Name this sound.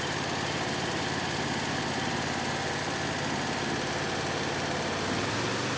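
sawmill engine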